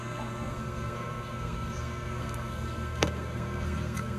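Close-up eating sounds: a person chewing a mouthful of rice taken by hand, with a few small sharp mouth clicks, the clearest about three seconds in, over a steady low hum.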